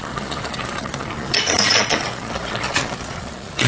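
Metal soup ladle clinking against a steel pot and ceramic dishes: a quick cluster of clinks about halfway through, then a single clink near the end as it is set down on a small ceramic dish.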